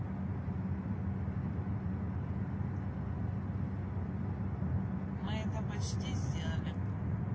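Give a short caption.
Steady road and engine noise inside a car's cabin at motorway speed: a low drone with tyre rumble.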